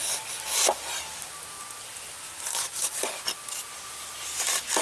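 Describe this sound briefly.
Scattered sharp clicks and taps of a spoon against a wooden mortar as sugar, salt and lime juice go in over chopped chillies, with juice dripping in; two knocks are much louder than the rest.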